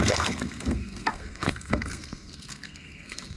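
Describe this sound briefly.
Handling noise from a small bluegill being grabbed and unhooked.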